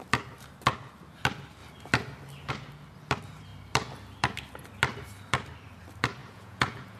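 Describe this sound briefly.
A basketball dribbled on a concrete driveway.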